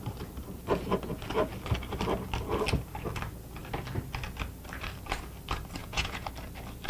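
Aluminum foil crinkling in irregular sharp crackles as hands crumple it and press it into shape.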